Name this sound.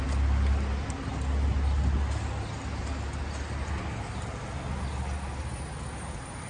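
car engine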